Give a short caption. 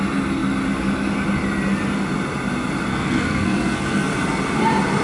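Comeng electric suburban train running slowly into the station platform: a steady rumble of wheels on rail with a constant low hum from the train, growing slightly louder as it draws near.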